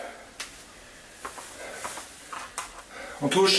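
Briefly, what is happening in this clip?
A man's voice in short, scattered bursts with quieter stretches between, in a small room.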